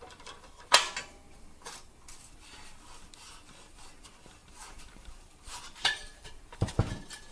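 Steel flat bar and a hold-down clamp clanking and scraping on a perforated steel fabrication table as they are loosened and moved. One sharp clank comes about half a second in, and a denser clatter of knocks and scrapes comes near the end.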